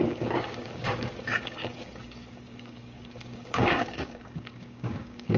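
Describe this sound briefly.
A metal ladle stirring thick, simmering curry in a stainless-steel pot, with wet sloshing and sharp clinks of metal on metal.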